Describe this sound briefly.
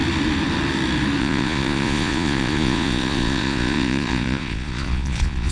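Honda motocross bike racing, heard from the rider's helmet: the engine revs hard, rising and falling through throttle and gear changes. The revving drops out briefly a couple of times.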